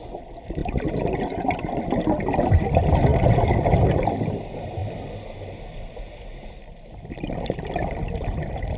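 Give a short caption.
Scuba diver breathing through a regulator underwater.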